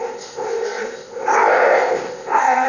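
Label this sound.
dog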